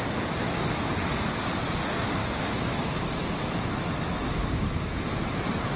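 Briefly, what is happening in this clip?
Rough surf breaking on a sandy beach: a steady rushing wash of waves, with wind gusting on the microphone.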